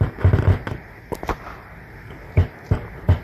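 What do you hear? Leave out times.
A woofer popping and thumping as wires from a 1.5-volt AAA battery are tapped on and off its terminals, each contact kicking the cone in or out.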